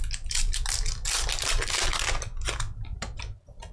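Foil trading-card pack wrapper crinkling and crackling as it is handled and torn open, busiest in the middle and stopping about three and a half seconds in.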